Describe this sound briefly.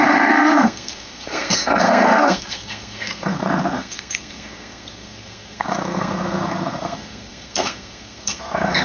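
A Chihuahua growling in long stretches with short pauses between them.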